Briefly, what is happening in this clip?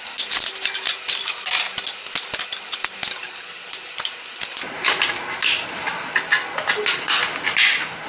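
Pliers or side cutters snipping and prying the welded metal tabs off the lithium-ion cells of a battery pack.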